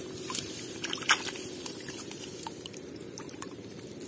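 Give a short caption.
Rustling and handling noise as rice stalks are pushed aside and a wire fish trap is handled, with a few sharp clicks.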